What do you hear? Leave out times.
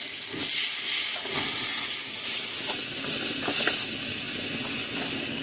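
Vinegar and red wine boiling down in a hot pan, sizzling and hissing steadily as it reduces to a glaze.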